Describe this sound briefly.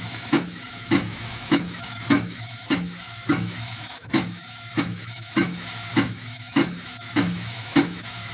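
Inkjet printer mechanism of an Epson 1500W converted to a DIY DTG printer, printing onto a t-shirt. The print-head carriage sweeps back and forth over a steady motor hum.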